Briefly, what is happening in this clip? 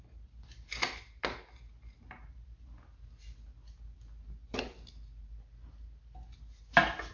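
Hand wrench clinking against rusty engine bolts and metal while loosening them: a few sharp metallic clicks, spread out.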